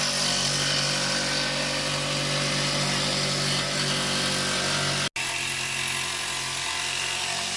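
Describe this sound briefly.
Ryobi cordless jigsaw running steadily as it cuts through a wood board.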